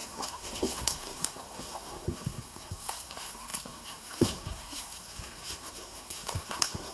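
Puppies nursing from their mother: irregular sucking and smacking sounds with many small clicks, and one louder knock about four seconds in.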